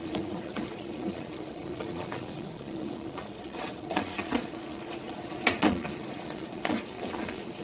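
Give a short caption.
Pork chop steak simmering in its sauce in a frying pan, a soft steady bubbling over a faint steady hum, as sliced onions on top steam in the last stage of cooking.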